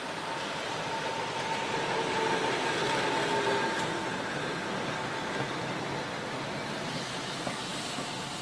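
Vintage two-car tram, a motor car pulling a trailer, rolling past on its rails: a steady running noise with a faint whine, loudest about three and a half seconds in and then fading as it moves away, with a couple of sharp clicks from the wheels.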